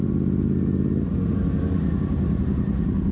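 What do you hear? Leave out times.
Motorcycle engine running at low road speed, heard from the rider's seat, with another motorcycle close ahead.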